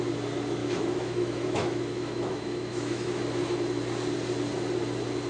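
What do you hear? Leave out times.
Steady mechanical hum of a commercial door-type dishwasher running in a dishroom.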